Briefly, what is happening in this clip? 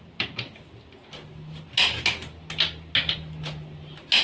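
Socket wrench clicking and metal tools knocking against the bare engine block while the crankshaft bearing-cap bolts are worked.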